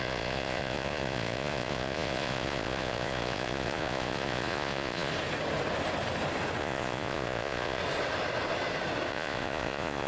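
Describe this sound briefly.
Freight cars of a mixed freight train rolling past close by: a steady heavy rumble of steel wheels on the rail, with faint high wheel squeal running through it.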